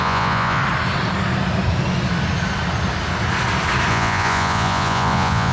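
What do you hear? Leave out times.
Airbus A320's CFM56 turbofan engines running at taxi power, a steady jet noise that swells and fades as the aircraft turns onto the runway.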